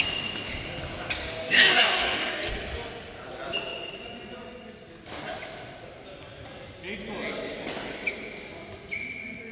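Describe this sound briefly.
Badminton doubles rally.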